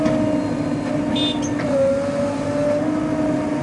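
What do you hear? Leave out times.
A JCB 3DX Super backhoe loader's diesel engine running steadily with a whining tone while the backhoe works.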